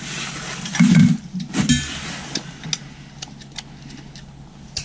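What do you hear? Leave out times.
Metal parts and hand tools clicking and tapping in quick, irregular runs during hand reassembly of a machine part.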